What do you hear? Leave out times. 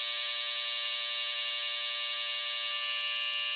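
A vintage Honeywell ionization smoke detector's alarm going off, set off by smoke from a lit match.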